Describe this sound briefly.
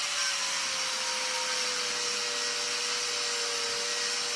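Electric angle grinder with an abrasive cut-off disc cutting through steel rod: a steady motor whine over the hiss of the disc grinding metal.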